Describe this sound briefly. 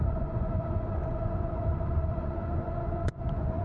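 Ariel Rider Kepler e-bike's electric motor whining steadily at speed.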